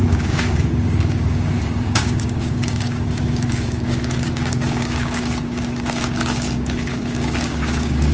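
Plastic courier pouch crinkling and crackling as it is handled and torn open by hand, over a steady low hum.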